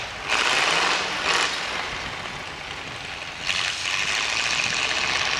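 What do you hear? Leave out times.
Steam donkey engine letting off steam: a few short hissing blasts.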